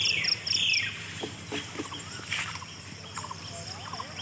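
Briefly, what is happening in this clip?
Birds calling.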